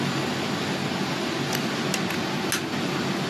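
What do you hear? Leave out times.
Steady rushing hiss of wood gas jetting from a hole in a sawdust-filled can heated over a fire, burning as a flame at the hole.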